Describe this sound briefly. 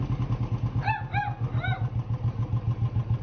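Royal Enfield Bullet's single-cylinder engine idling with a steady, even pulsing beat.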